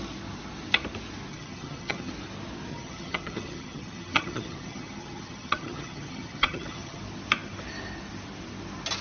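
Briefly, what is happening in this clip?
Knife slicing through a grilled meat roll.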